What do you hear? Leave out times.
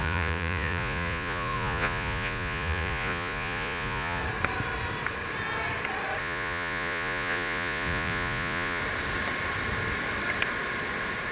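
Wind gusting on the microphone in uneven low rumbles over a steady hiss, with faint distant voices of a group.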